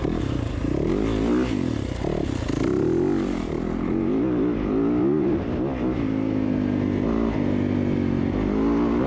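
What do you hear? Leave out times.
Yamaha WR450F single-cylinder four-stroke dirt bike engine being ridden hard, revving up and dropping back over and over as the throttle is worked and gears are changed.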